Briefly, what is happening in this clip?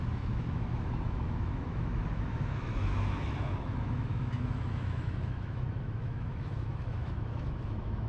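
Street traffic: vehicles passing one after another, swelling and fading over a steady low engine hum.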